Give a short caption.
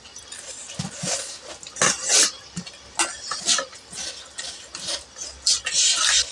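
Close eating sounds of someone eating chicken curry and rice by hand: chewing and mouth smacks, with scattered small clicks and a few short, louder wet bursts.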